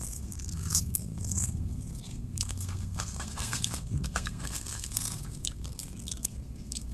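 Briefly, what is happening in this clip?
Crisp roasted seaweed snack sheets being bitten and chewed close to the microphone.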